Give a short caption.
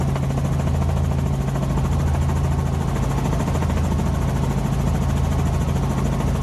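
Helicopter engine and rotor heard from inside the cabin: a loud, steady low drone with a fast, even beat of the blades.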